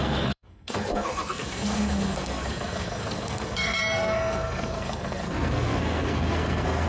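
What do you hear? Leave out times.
Roadside traffic as heavy diesel trucks pass: a steady low engine hum with tyre and road noise.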